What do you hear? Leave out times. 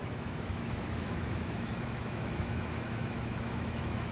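Steady low rumble of city traffic from the streets far below, an even hum with no distinct events.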